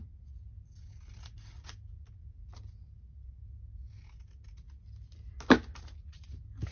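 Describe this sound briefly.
Large scissors snipping through paper in short cuts.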